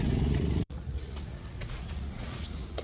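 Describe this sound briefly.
Steady low rumble of a car's engine and road noise heard from inside the cabin while driving slowly.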